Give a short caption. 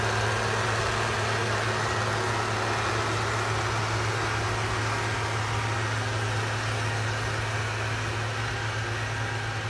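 New Holland TS6.125 tractor's diesel engine running steadily as it pulls a 36-disc harrow, with a strong low hum.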